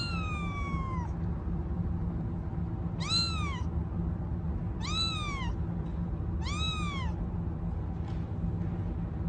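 Kitten meowing four times in high calls, each rising then falling in pitch, the first one longest. A steady low background noise runs beneath them.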